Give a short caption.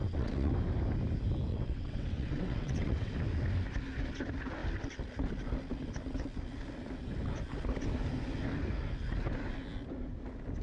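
Mountain bike rolling fast down a dirt trail: steady wind rush on the bike-mounted camera microphone over the tyres on dirt.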